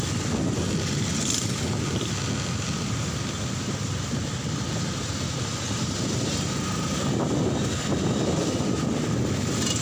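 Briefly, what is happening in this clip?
Road traffic in a slow, congested queue of cars and motorcycles, heard from among it: engines running with a steady low drone and the noise of passing vehicles.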